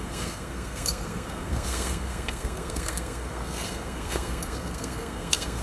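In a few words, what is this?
brush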